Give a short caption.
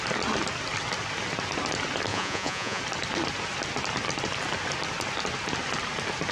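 Steady rain pattering on forest leaves, a dense hiss with many small drop ticks.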